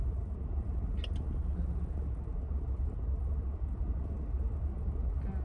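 Steady low rumble inside a parked car's cabin with the engine idling. One short sip through a drinking straw comes about a second in.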